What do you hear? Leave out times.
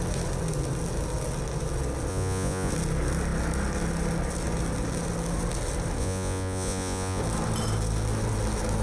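Stick-welding arc from a Kusama Japan IGBT inverter welder at 80 amps with a 2.5 mm rod.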